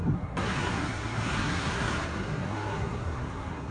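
Outdoor street and traffic noise picked up by a phone microphone, cutting in abruptly about half a second in and swelling briefly before easing off. The abrupt cut-in is typical of a steam-damaged phone microphone whose sound drops in and out.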